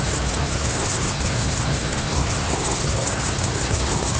La Coursonnière, Saint-Ouen-des-Alleux, France - Crickets Chorus near the Couesnon.
Singing crickets near the Couesnon on a quiet summer night.